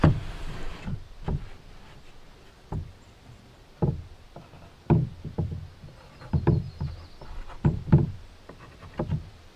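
Pine boards knocking and bumping against each other and a plastic folding table as they are laid out and shifted by hand: about a dozen irregular knocks.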